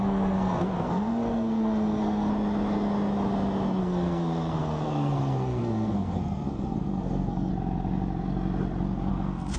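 Honda CBR600RR inline-four engine heard onboard with a brief dip in pitch about a second in, then its note falling steadily as the bike slows on engine braking, settling to a low run.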